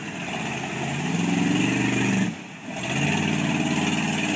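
Monster truck engine revving hard, its pitch climbing, dropping off briefly about two and a half seconds in, then building again.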